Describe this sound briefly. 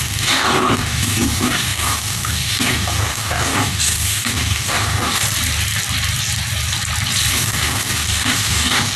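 A thin, watery sauce sizzling in a wok while a plastic spatula stirs it, scraping and tapping against the pan, over a steady low hum.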